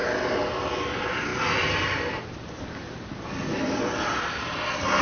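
Pencil scratching on paper as two circles are drawn one after the other, with a short pause between them about halfway through.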